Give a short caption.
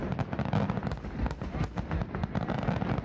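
Fireworks grand finale: a dense, continuous barrage of aerial shell bursts, the bangs overlapping with barely a gap.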